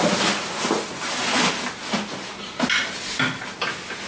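Handling noise from fitting the mattress pad into a Graco Pack 'n Play Nearby Napper play yard: a handful of short fabric rustles and light knocks, the sharpest about three seconds in.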